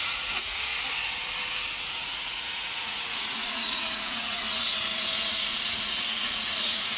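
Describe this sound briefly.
Electric 4-inch angle grinder fitted with a chainsaw bar and chain, running continuously as it cuts into a tree trunk. Its high whine wavers up and down in pitch as the chain bites into the wood and eases off.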